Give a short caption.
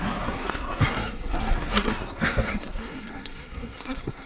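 A mountain bike riding fast down a rough dirt trail. Tyres run over the dirt and the chain, suspension and frame give a continuous irregular clatter over roots and bumps, with wind rushing on the microphone.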